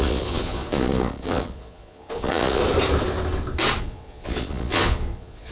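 Aluminium sliding glass door panel pushed back and forth on its freshly replaced rollers, rumbling along the track and knocking sharply against the frame about four times. It slides smoothly now that the new wheels are tightened.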